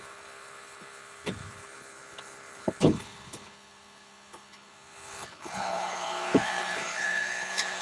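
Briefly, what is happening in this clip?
Holmatro hydraulic rescue cutter (jaws of life) running with a steady motor hum while it shears through a car's B-pillar, with several sharp cracks as the metal gives.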